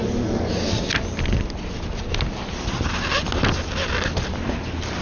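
Scattered light knocks and rustles of handling noise at a lectern, papers being moved, with sharper clicks about a second in and again around three and a half seconds in.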